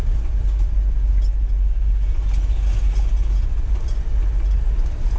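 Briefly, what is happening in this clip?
Steady low rumble of a Mahindra vehicle's engine and tyres on the road, heard inside the cab while driving.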